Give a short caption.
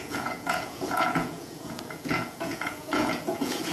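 Wooden spatula stirring cashews and almonds around a nonstick frying pan as they lightly roast in a little oil: repeated irregular clacks and scrapes of spatula and nuts against the pan.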